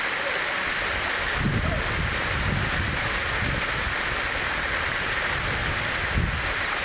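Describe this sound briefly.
Waterfall pouring down a rock face: a loud, steady rush of falling water.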